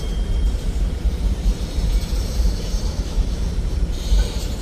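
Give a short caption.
Freight cars of a Norfolk Southern manifest train rolling past, a steady rumble of steel wheels on rail with scattered clanks.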